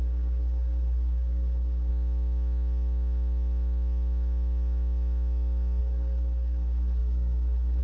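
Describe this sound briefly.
Steady electrical mains hum, a low drone with a ladder of higher overtones and faint hiss, unchanging throughout: the noise floor of a silent film's transfer, with no other sound.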